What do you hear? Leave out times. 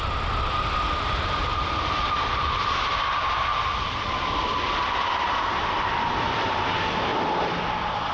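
Boeing 777F's GE90 turbofan engines during the landing roll-out: a steady jet rumble and hiss, with an engine whine that falls slowly in pitch as the freighter slows on the runway.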